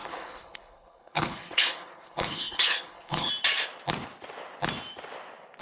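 Taurus GX4 9mm micro pistol firing a string of shots about half a second apart, with the clang of steel knock-down plates ringing as they are hit.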